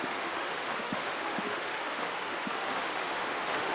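Steady rain falling on wet pavement: an even hiss with faint scattered drop ticks.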